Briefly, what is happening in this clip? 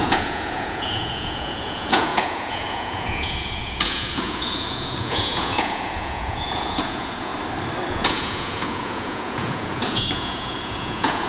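Squash rally: the hard rubber ball cracking off racket strings and the court walls in a quick, irregular series of impacts, with short high squeaks of court shoes on the wooden floor between the shots.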